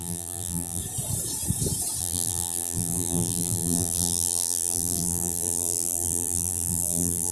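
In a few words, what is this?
rain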